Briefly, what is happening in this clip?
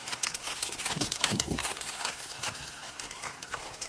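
Hoofbeats of a ridden horse passing close by on sand arena footing: a quick run of soft thuds.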